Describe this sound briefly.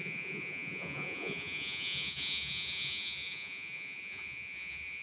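Night insects chirring: a steady high-pitched cricket drone.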